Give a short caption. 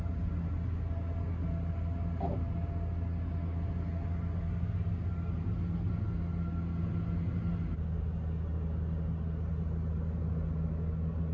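Steady low drone of a car on the move: engine and road noise.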